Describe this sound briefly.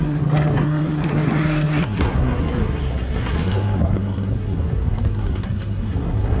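Boat engine running steadily.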